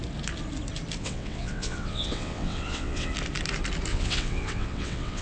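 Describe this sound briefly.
Cats crunching dry kibble: a dense, irregular run of quick crunchy clicks over a low rumble.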